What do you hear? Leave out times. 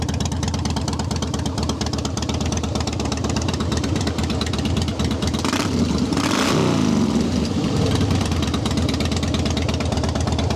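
A 2010 Harley-Davidson Fat Boy Lo's 96-cubic-inch Twin Cam V-twin, fitted with an aftermarket straight-through exhaust, is started.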